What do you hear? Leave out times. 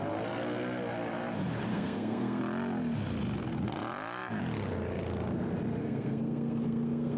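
ATV engines revving up and down as four-wheelers churn through a mud pit.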